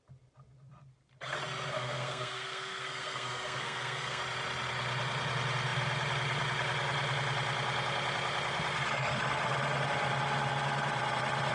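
Black+Decker 20V cordless drill boring into clamped plywood with a large bit: the motor starts about a second in and runs steadily, growing slowly louder, with a higher whine joining near the end.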